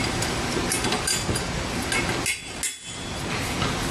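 Light metallic clicks and taps as a steel snap ring is worked by hand into the stainless-steel tube housing of an automatic sampler.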